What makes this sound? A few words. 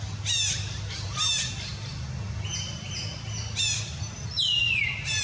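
animal call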